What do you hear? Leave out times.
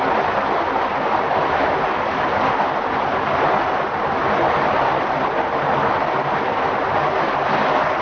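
A car driving at speed.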